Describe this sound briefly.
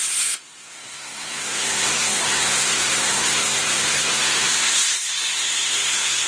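LMS Stanier 'Black 5' 4-6-0 steam locomotive No. 45407 starting away with its train, cylinder drain cocks open and hissing loudly.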